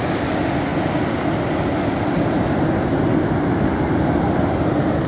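Steady rushing noise of ocean surf breaking on the shore, with a low rumble of wind on the microphone.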